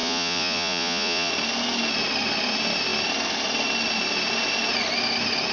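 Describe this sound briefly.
Worcraft CD-20LiP 20-volt cordless drill boring into a wooden plank with a spade bit; its motor whine wavers in pitch as the load changes.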